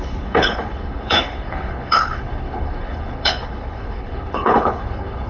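Small white bowls clinking against one another as they are gathered up and stacked: about six short, sharp clinks spaced out, with a quick double clink near the end.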